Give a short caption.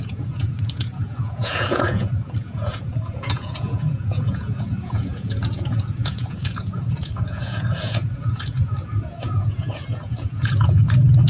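Close-up eating sounds: fingers squishing rice mixed with kadhi in a steel plate, and wet chewing with many small mouth clicks and smacks.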